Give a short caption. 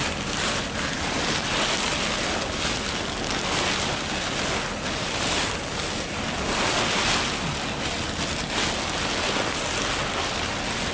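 Wind rushing over the microphone, with a tractor engine running underneath.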